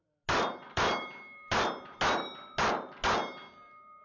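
Six 9mm shots from a Canik TP9SFX pistol, roughly half a second apart, each followed by the ring of steel plate targets being hit. After the last shot the steel keeps ringing as a fading steady tone.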